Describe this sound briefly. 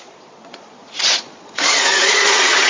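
Cordless drill working into a red alder log frame.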